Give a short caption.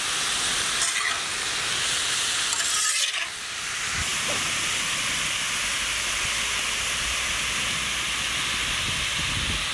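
Finely chopped onions tipped into hot oil and garlic on a large iron tawa, sizzling as they start to fry.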